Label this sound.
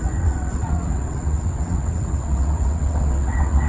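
rooster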